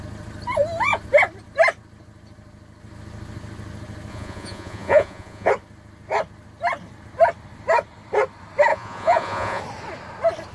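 Hunting dog barking in short, sharp barks: a few barks about half a second in, then a run of about ten barks at roughly two a second from about four and a half seconds in. A car drives past near the end.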